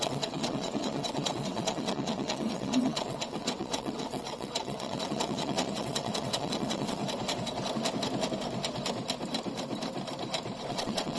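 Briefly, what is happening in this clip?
Electric sewing machine stitching steadily, the needle clicking in a fast, even rhythm without pause.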